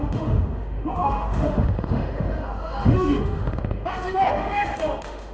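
Repeated thuds of boxing gloves landing in a close-range exchange between two boxers, with people's voices calling out over them.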